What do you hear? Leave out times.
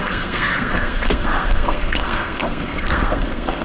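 Close chewing and small mouth and finger sounds of someone eating by hand from a steel plate.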